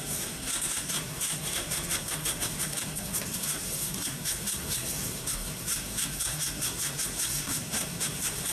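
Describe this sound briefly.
Soft pencil scratching on paper in rapid short hatching strokes as dark fur stripes are shaded in; faint.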